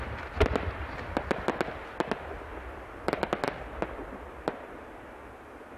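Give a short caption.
Aerial fireworks shells bursting.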